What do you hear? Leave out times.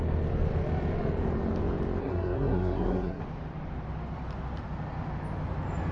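Street traffic sound: a motor vehicle's engine running with a low steady hum over general street noise.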